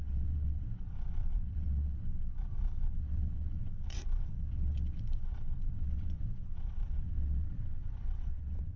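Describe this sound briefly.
Mitsubishi 3000GT VR-4's 3.0 L V6 on a cold start.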